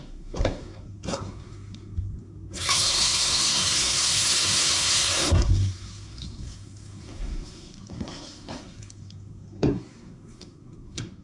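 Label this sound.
water tap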